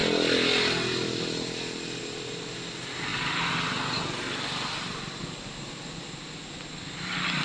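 A motor vehicle engine passing in the background, its note falling just after the start. A low engine hum carries on, and traffic noise swells again around three and a half seconds in and near the end.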